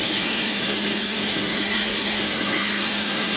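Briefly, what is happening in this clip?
Sawmill head saw running with a steady hum.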